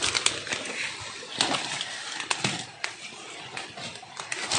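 Rustling and irregular crackling of dry leaf litter, twigs and leafy plants as someone moves through forest undergrowth, with a sharper click near the end.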